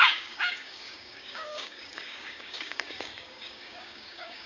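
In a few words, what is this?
dog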